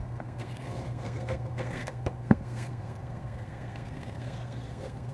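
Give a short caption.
Scissors cutting a vinyl decal sheet on its paper backing, with faint snips and paper rustling over a steady low hum.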